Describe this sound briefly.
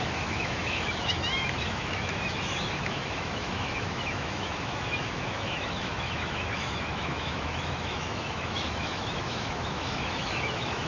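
Many birds chirping and twittering all through, over a steady low hum of distant traffic.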